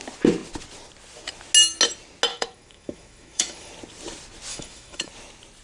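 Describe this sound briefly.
Metal tire levers clinking and scraping against a scooter wheel's rim as the tire bead is pried over it by hand: irregular sharp metallic clicks and knocks.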